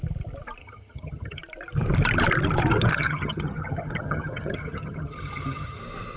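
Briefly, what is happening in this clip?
A scuba diver's regulator breathing underwater.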